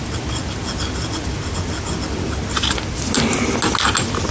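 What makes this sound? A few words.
watch case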